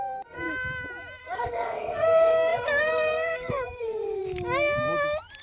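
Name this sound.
child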